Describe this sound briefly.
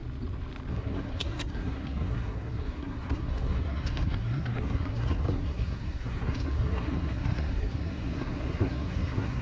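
Steady low wind rumble on the microphone and tyre rumble from a mountain bike riding a dirt forest trail, with a few short clicks and rattles from the bike over bumps.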